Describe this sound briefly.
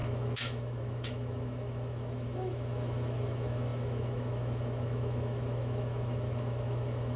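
A few sharp clicks of wooden alphabet puzzle pieces being knocked and set down on a tile floor and puzzle board, over a steady low hum in the room.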